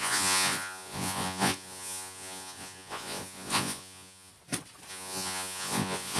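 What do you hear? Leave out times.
Scattered knocks, rustles and crinkles of food, plastic bags and mugs being handled on a small table.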